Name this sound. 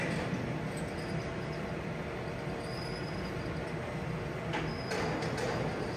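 factory machinery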